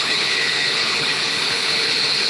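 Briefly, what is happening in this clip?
CNC router's HSD spindle running at speed, its cutter milling a relief into a foam block: a steady high whine and hiss of cutting.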